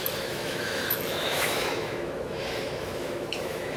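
A steady rustle of handling, with a few light metallic clicks, as the front brake caliper is worked off the disc and away from the fork leg.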